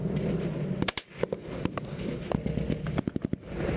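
Gunfire in a firefight: scattered single shots, then a rapid automatic burst of about six shots a little past three seconds in.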